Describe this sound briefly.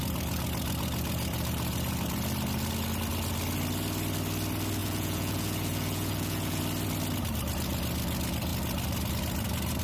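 Supercharged 283-cubic-inch small-block Chevy in a vintage AA altered drag car, running on pump gas through open exhaust.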